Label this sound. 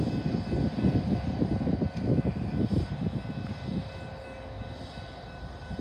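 diesel locomotive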